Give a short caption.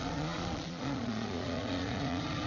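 Ford FE V8 drag car launching from the starting line.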